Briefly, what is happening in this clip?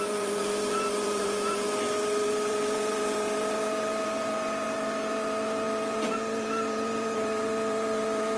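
Hydraulic power unit on a valve test bench running with a steady whine, its pitch dipping slightly and recovering a few times as the load changes.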